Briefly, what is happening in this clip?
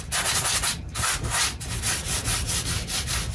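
Flat bristle brush scrubbing oil paint onto a stretched canvas.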